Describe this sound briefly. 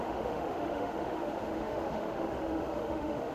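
Brasília Metro series 1000 electric multiple unit running at speed, heard from inside the passenger car: a steady, loud rush of wheel and running noise with a low rumble underneath.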